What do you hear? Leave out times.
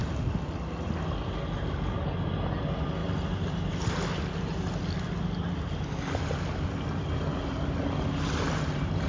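A steady low motor drone, with wind on the microphone and water noise over it and a few short rushes of noise.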